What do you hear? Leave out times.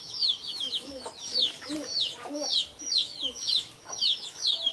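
A bird, likely a chick, chirping over and over.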